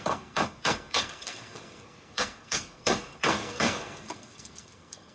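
Hammer nailing metal wire mesh to a concrete wall: two quick runs of about five sharp blows each, with a pause of about a second between them.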